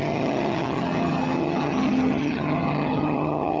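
Royal Enfield Himalayan 450's single-cylinder engine revving hard under full-throttle acceleration, its pitch climbing steadily. About two and a half seconds in the pitch drops and then climbs again, and the engine is taken up to what the rider takes for redline.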